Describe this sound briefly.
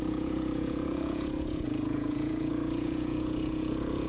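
Dirt bike engine running as it rides along, the revs dropping and climbing again several times.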